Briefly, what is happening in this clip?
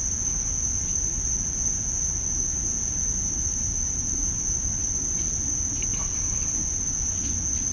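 Crickets trilling in one steady, unbroken high-pitched note, over a low background rumble.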